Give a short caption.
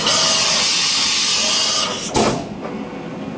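CNC milling machine cutting a brass part.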